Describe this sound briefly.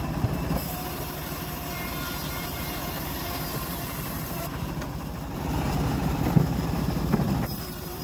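Homemade band-saw mill running steadily while ripping teak planks lengthwise.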